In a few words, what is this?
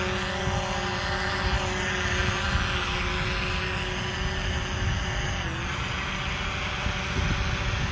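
drone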